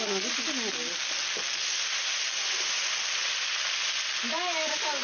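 Noodles sizzling in a large pan over a wood fire as they are stir-fried and tossed with a pair of sticks, a steady hiss.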